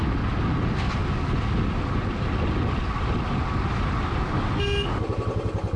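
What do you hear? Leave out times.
Royal Enfield motorcycle riding on the road.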